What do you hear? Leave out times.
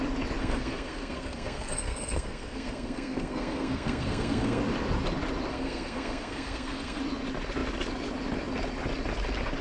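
Mountain bike riding down a dirt trail: continuous tyre noise and rattling of the bike over rough ground, with low wind rumble on the microphone.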